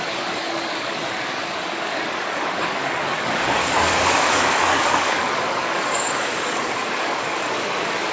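Street traffic: a steady wash of passing vehicles, with one vehicle passing close and louder, with a low rumble, about three and a half to four and a half seconds in. A brief high-pitched squeal sounds a couple of seconds later.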